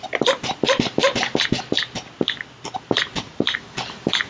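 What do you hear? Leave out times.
Pistol-grip hand pressure pump being squeezed over and over, its handle and valves giving a quick, uneven run of clicks with each stroke as it pressurises an outboard gearbox toward 10 psi for a seal leak test.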